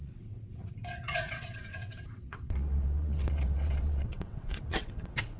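Handling noises while the factory thermal paste is cleaned off an NZXT Kraken AIO cooler's pump head: a squeaky rubbing about half a second in, a low dull rumble for about a second and a half, then a few sharp clicks near the end.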